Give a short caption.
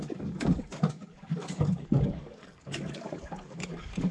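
Irregular knocks and clatter aboard a small fishing boat as a hooked grouper is handled with pliers on the deck, with a few low voices.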